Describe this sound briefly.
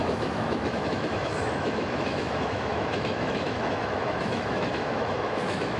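Moving passenger train heard from inside a carriage.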